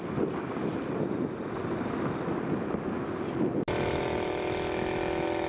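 Wind buffeting the microphone on a moving boat out on the lake. About four seconds in the sound cuts to the boat's engine running at a steady, even pitch.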